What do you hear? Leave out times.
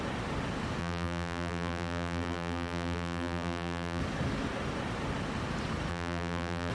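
Steady city street traffic noise: a constant low rumble of vehicles, with no single event standing out.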